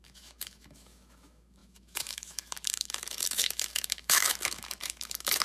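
A foil trading-card pack wrapper being torn open and crinkled by hand. It starts about one and a half seconds in, after a few soft clicks, and goes on as a loud, dense crackle.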